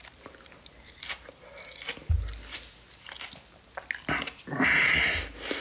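A man chewing a habanero chili with his mouth closed: soft, scattered clicks of chewing, a low thump a little over two seconds in, and a short hissing rush of noise near the end.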